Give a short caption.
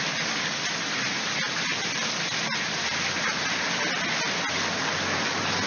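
Heavy rain pouring down during a thunderstorm: a steady, dense hiss of downpour, with a few sharp ticks of impacts now and then.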